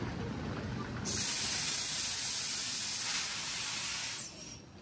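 Compressed air venting from the train's air system: a loud, even hiss that starts about a second in, swells briefly, and cuts off sharply after about three seconds.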